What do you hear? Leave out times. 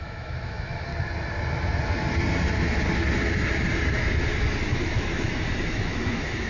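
Container freight train approaching and passing.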